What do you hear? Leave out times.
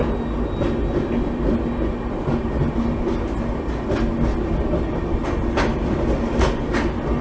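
Express passenger train coaches running at speed, heard from an open coach doorway: a steady rumble with repeated sharp clicks and knocks of the wheels over rail joints.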